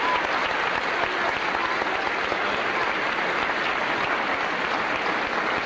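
Audience applauding steadily, cut off abruptly near the end, leaving a quieter low rumble.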